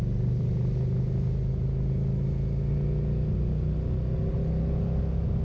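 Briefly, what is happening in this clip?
Onboard sound of a KTM Super Duke GT's V-twin engine pulling away and riding a lane, its note rising and falling as the revs change.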